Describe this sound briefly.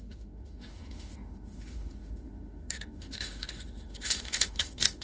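Plastic panel-mount signal lamps and a plastic enclosure being handled and pushed together.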